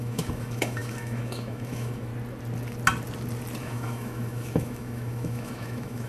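A spoon stirring and turning yellow rice in a stainless pan, with a few sharp clicks of the spoon against the metal, over a steady low hum.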